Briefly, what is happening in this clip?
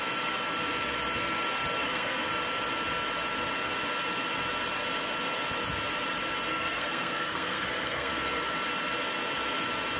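Handheld hair dryer running steadily on one setting, warming a tin of wax pomade to soften it. Its rush of air carries a thin, steady high whine from the motor.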